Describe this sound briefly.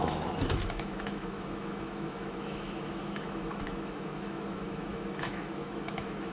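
Computer keyboard keys and mouse buttons clicking in scattered single presses, over a steady low hum.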